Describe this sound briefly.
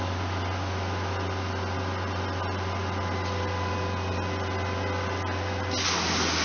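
Skid steer loader's engine running with a steady hum.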